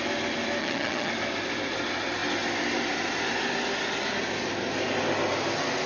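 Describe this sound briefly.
An old band sawmill running with a steady mechanical hum and whine, after sawing through oak lumber.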